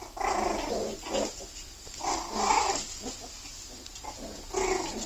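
Schnauzer and poodle puppies making faint vocal noises as they play-fight, in three short bouts of about a second each.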